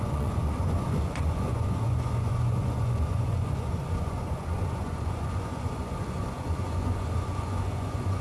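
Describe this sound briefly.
Running noise of a moving train heard from inside the carriage: a steady low rumble and hum, with a few sharp single clicks.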